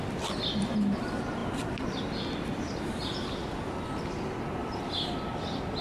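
Outdoor city ambience: small birds chirping on and off over a steady background hum, with a brief low thump about half a second in. The sound cuts out completely for about half a second near the end.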